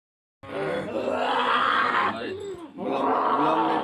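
A person undergoing ruqyah gives loud, drawn-out groaning cries: two long ones, the first starting about half a second in and the second just before the end.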